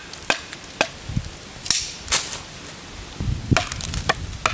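A knife being batoned through a sugar maple limb with a beech hardwood baton, trimming off its edges: sharp wooden knocks about every half second, then a quicker run of lighter knocks near the end.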